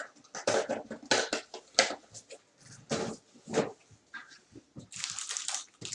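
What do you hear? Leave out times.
Cellophane-wrapped trading-card packs being handled on a table.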